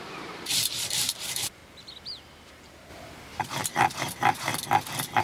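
Stone roller (nora) rubbed back and forth on a flat grinding stone (sil), grinding mustard seeds, poppy seeds and green chillies into a paste. There is a short scrape about a second in, then from just past halfway a regular run of scraping strokes, about two a second.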